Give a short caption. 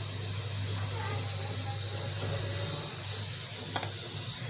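Spice seeds sizzling gently in hot oil in a stainless-steel pot: a steady fine hiss over a low hum.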